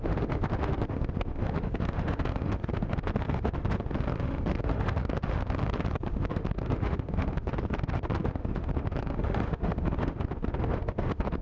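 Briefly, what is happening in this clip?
Porsche 911 at speed on a race track, heard from inside the cabin: a dense, steady rumble of engine and road noise with wind buffeting on the camera microphone.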